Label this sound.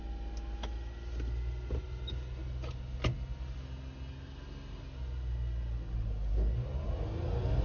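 truck engine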